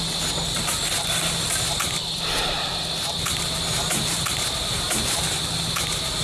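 Steady high-pitched insect drone, like crickets or cicadas, with scattered sharp clicks and knocks at irregular intervals.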